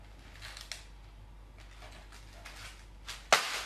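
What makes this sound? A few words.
cracker box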